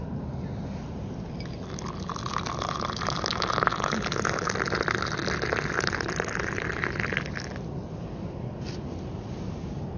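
Hot tea poured from a camping kettle into an enamel mug: a steady stream of liquid starting about two seconds in, its pitch climbing a little as the mug fills, then stopping near eight seconds.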